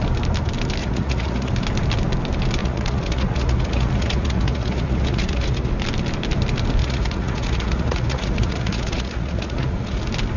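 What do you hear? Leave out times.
Wind and rain at an open car window under a tornadic storm: a steady rushing rumble with many small ticks of raindrops.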